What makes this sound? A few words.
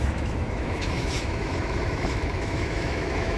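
bus engine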